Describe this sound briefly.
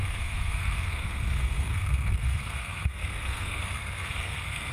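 Steady wind rush and low rumble picked up by a camera mounted on a land yacht sailing fast across a dry lakebed, the rumble coming from its wheels rolling over the cracked crust and from the wind buffeting the microphone.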